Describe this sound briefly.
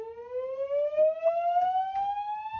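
Fire alarm evacuation tone from Gentex speaker strobes on a Notifier voice-evacuation system, sounding between the recorded announcements during an alarm test. It is a rising whoop.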